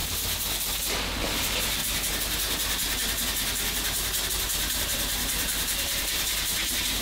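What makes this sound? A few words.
head massage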